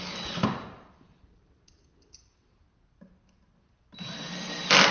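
Cordless drill driving hinge screws into a wooden frame: two short runs of the motor's whine, one at the start and another about four seconds in, the second ending in a brief louder burst.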